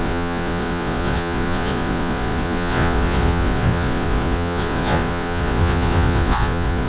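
Scattered clicks of a computer mouse and keyboard keys, in short irregular runs, with one sharper click about a second before the end.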